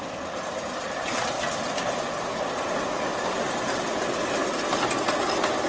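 British Rail Class 09 diesel shunter running on the track, its English Electric six-cylinder diesel engine getting steadily louder as the locomotive draws nearer, with a few faint clicks.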